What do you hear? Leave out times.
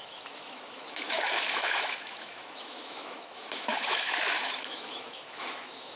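Balls of fishing groundbait thrown by hand into still water.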